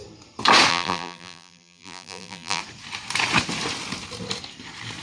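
Bamboo poles being dragged and pulled loose from a collapsed earth bank, with a loud scrape about half a second in, then irregular crackling and knocking of dry bamboo against soil and debris.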